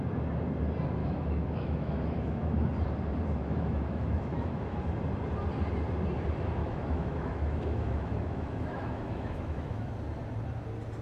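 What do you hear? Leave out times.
Berlin U-Bahn Class D57 train running into an underground station.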